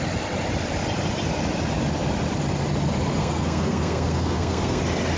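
Motor vehicle engine humming steadily, growing louder toward the end, over the rushing of fast-flowing floodwater.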